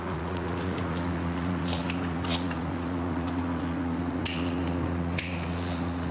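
A steady low mechanical hum with a few sharp clicks over it.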